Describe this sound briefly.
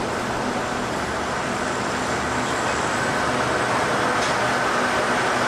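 KTM passenger train pulling out and running past along the platform.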